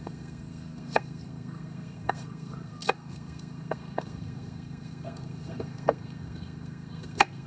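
Knife chopping small onions on a wooden chopping block: about eight sharp, irregularly spaced chops, the loudest near the end.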